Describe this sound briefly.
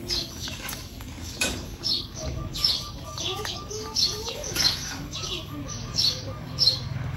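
Macaque grooming a person's hair close to the microphone: rapid small clicks and smacks as it picks through the strands with its fingers and lips.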